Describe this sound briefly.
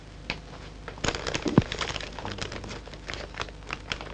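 Paper crinkling and rustling as it is handled.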